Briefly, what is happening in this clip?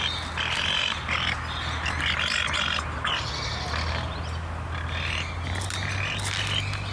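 Young grey crowned cranes pecking grain from a plastic bucket.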